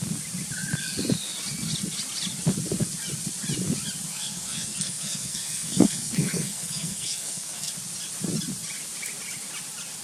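Outdoor bush ambience: scattered short bird chirps and calls, with irregular low rustles and thumps that are loudest near the start and about five and a half seconds in.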